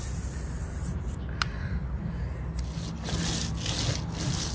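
Irregular rubbing strokes by hand on the boat's deck surface, as in rough sanding and wiping it down before coating, coming faster in the second half over a low steady rumble.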